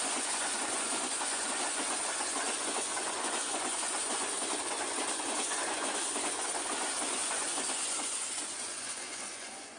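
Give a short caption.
Diesel-hauled express passenger train, led by a GE U40 locomotive, passing close at speed: a loud, steady rush of wheels on rails and passing coaches.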